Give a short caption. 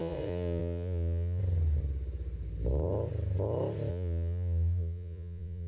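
Scion FR-S flat-four boxer engine breathing through unequal-length headers and an Invidia N2 cat-back exhaust, starting up and settling into a steady high idle.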